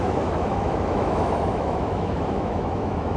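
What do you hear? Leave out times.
Rapid-transit train heard from inside the car as it runs along: a steady motor hum with a run of rail clicks.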